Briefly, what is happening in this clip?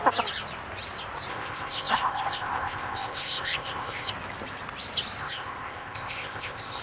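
A busy chorus of small birds chirping, many short high notes dropping quickly in pitch, overlapping without a break. A few sharp clicks stand out.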